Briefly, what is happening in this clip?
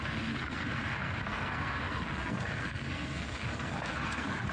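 Mountain bike being ridden over rocky dirt singletrack: a steady rush of wind on the microphone mixed with knobby tyres rolling and crunching over dirt and loose stones.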